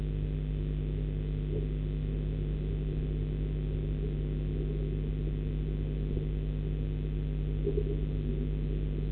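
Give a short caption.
Steady low hum picked up by a nest-box camera's microphone.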